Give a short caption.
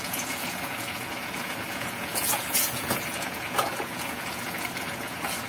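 Pot of cassava-leaf and coconut-milk stew simmering and bubbling on the stove, its coconut cream just added, over a steady hum.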